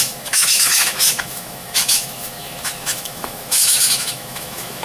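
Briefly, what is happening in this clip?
Tip of a silver metallic marker scratching across black sketchbook paper while a tag is written: short, quick strokes in irregular groups, with brief pauses between them.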